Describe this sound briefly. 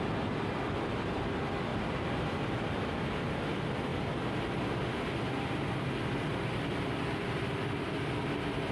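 JR Freight EF510 electric locomotive pulling away slowly at the head of a container freight train. Its cooling blowers and traction motors make a steady, loud whir with faint steady tones running through it.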